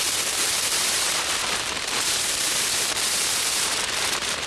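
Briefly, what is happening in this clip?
Harsh, crackling wind rush from the slipstream buffeting a microphone mounted on the wing of an Avid light aircraft in flight, swelling and dipping from moment to moment, with no steady engine note standing out.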